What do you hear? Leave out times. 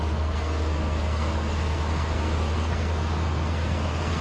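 Heavy diesel engines running steadily.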